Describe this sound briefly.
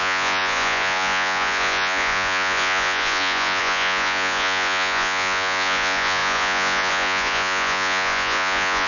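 Concert audience applauding steadily.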